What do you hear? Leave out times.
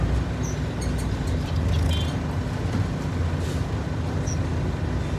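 A steady low rumble of background noise, with a few faint short high chirps from the caged birds.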